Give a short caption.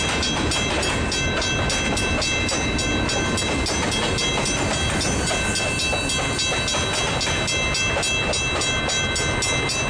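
Western Cullen Hayes mechanical crossing bell ringing in rapid, steady strokes at an active level crossing, over the rumble and wheel clatter of freight tank cars and covered hopper cars rolling past.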